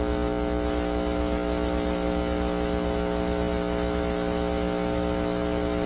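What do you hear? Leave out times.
Steady electrical mains hum with a stack of even overtones and a faint hiss; no other sound.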